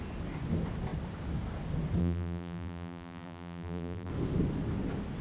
Rainy Day, Insect sounds, Frog calls
Zoom H2n MS+XY
Nantou County, Taiwan, August 2015